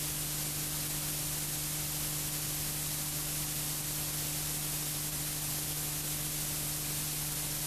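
Steady hiss with a constant low electrical hum, unchanging throughout: background noise of the transfer rather than any sound of the racing.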